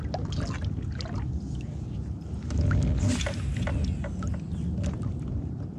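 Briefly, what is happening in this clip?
Small water sounds around a kayak on the water: scattered light ticks and knocks over a steady low rumble.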